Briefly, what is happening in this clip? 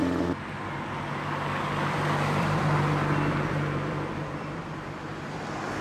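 Several Ford cars driving away one after another, each engine rising in pitch as it accelerates past.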